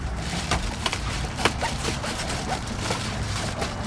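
Scissors snipping through reflective foil bubble wrap insulation, a few sharp snips, with the foil crinkling as it is handled.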